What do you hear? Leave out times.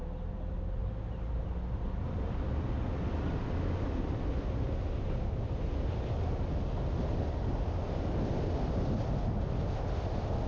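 Car driving on a city street: steady road and engine noise with wind buffeting the microphone.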